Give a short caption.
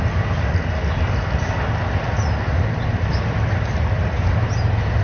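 Double-stack intermodal freight train rolling past at a steady speed: a continuous low rumble of wheels on rail.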